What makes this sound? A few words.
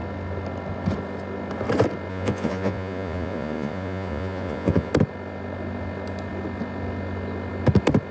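laptop fan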